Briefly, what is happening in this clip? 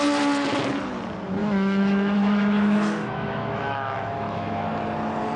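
Several historic racing cars driving past one after another at speed. Their engine notes overlap, rising under throttle and dropping sharply in pitch several times with gear changes.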